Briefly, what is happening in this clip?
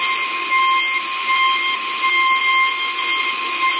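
CNC router spindle running with a steady high whine while the bit cuts into wood.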